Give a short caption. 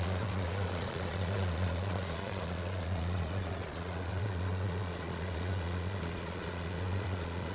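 Kubota DC70 Plus combine harvester running under load, its diesel engine and threshing machinery making a steady drone.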